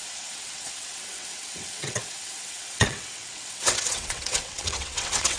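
Steady sizzle from cauliflower rice frying in a hot skillet. About two and a half seconds in there is a sharp click. From about three and a half seconds in comes a louder run of crackling and rustling from the plastic bag of frozen vegetables being handled.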